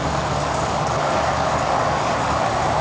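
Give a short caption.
Two large mastiff-type dogs play-wrestling, with steady heavy panting.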